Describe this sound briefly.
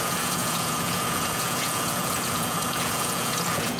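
Kitchen faucet running onto a sink full of small green citrus fruits as they are rinsed by hand, water splashing over the fruit and hands.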